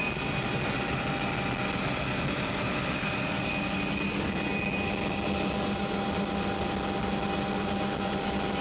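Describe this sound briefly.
Helicopter in cruise flight, heard from inside the cabin: steady engine and rotor noise with a low hum and a high-pitched whine that hold steady.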